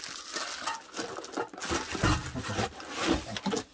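A cardboard box and a plastic-wrapped metal alcohol stove being handled: rustling and scraping with scattered light knocks, and a louder knock about two seconds in as the stove is set down on the wooden table.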